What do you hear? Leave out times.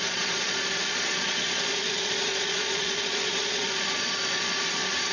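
Hyundai HYB60Li cordless leaf blower with a brushless motor running under the trigger.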